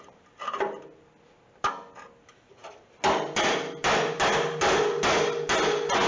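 Hammer striking a seam buster wedge chisel between spot-welded steel panels of a radiator support, splitting the seam. After a few light knocks, the loud blows start about two and a half seconds in at roughly two and a half a second, each leaving the sheet metal ringing.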